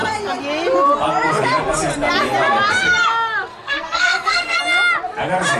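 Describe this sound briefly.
Several people talking over one another around a party table: steady crowd chatter with no single voice standing out.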